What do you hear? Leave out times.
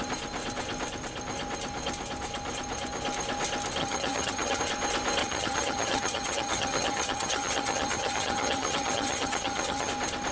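Manek N-2 wire nail making machine running at speed: a rapid, even mechanical clatter of its repeated strokes, with a steady tone underneath.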